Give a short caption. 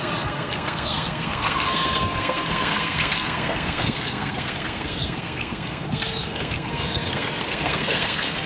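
Small waves lapping and sloshing against shoreline rocks: a steady watery wash with scattered light clicks and splashes.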